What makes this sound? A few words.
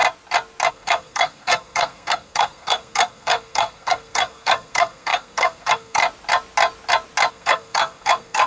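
clock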